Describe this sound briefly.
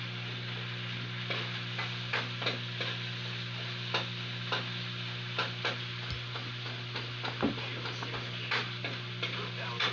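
Stainless steel dental tools (scalers, mouth mirror, tweezers) clicking and clinking against each other and a plastic case as they are handled, in short sharp clicks at irregular intervals. A steady low hum runs underneath.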